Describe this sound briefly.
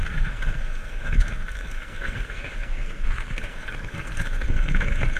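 Specialized Kenevo e-mountain bike riding fast down a gravel trail: tyres rumbling over loose stones, with rattles and sharp knocks from the bike over bumps and wind on the microphone. A steady high whine runs underneath.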